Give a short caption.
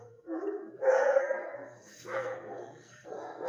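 Dog barking in a string of calls, some short and some drawn out.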